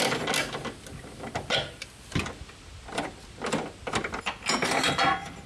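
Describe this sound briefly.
Ratchet wrench with a socket extension undoing the bolts of an exhaust hanger mount.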